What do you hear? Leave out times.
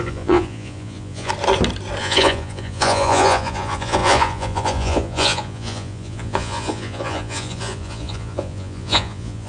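Hands handling wires, connectors and plastic parts inside a DIY speaker enclosure: scattered small clicks, taps and rustles, with a faint steady hum underneath.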